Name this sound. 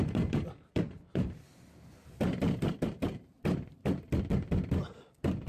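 car body panel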